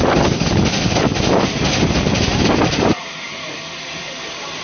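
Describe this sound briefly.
Steam-hauled passenger train running at speed, heard from the leading carriage window just behind the locomotive: a loud, dense, steady rumble and clatter of wheels and motion.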